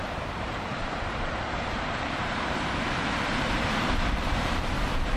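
Heavy typhoon surf: breaking waves and wash make a continuous rushing noise that swells louder about halfway through, with wind gusts buffeting the microphone in the last couple of seconds.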